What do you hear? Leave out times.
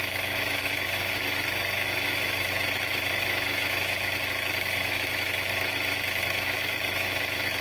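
A big yellow mixer's motor running steadily at an even speed, with no change in pitch or level.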